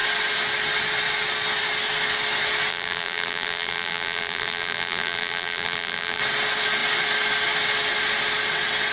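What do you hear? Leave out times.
Small vacuum cleaner running steadily with a high whine, drawing air through the hose on a vacuum-forming mold press; its suction is too weak to pull the heated plastic down into a mold.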